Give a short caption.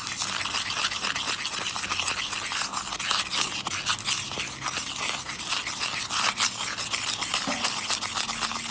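Metal spatula scraping and stirring wet plaster paste against the wall of a mixing bowl in fast, rasping strokes: the plaster is being mixed hard to work out the lumps.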